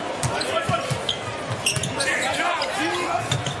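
Basketball being dribbled on a hardwood arena court, a series of sharp bounces, with brief sneaker squeaks and crowd noise around it.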